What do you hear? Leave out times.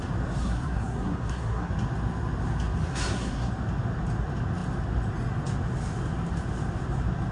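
Steady low rumble inside a JR commuter train as it pulls slowly away from the platform, with a few faint clicks.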